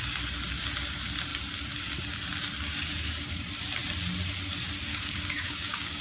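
Green beans, carrots and dried shrimp sizzling as they stir-fry in a stainless steel pan: a steady hiss with small crackles.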